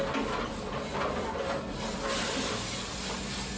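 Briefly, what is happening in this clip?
Maestro drum coffee roaster running while the beans crack with irregular sharp pops.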